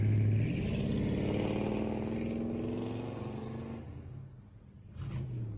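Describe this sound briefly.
Mopar muscle car engines: a loud, low rumble.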